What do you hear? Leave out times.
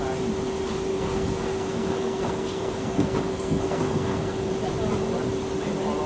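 Inside a 1985 R62A subway car pulling out of a station: a steady hum over rail running noise and wheel clatter.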